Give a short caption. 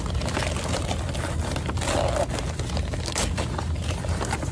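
Newspaper packing paper rustling and crinkling as it is pulled off and crumpled by hand, a continuous run of crinkles with sharper crackles now and then.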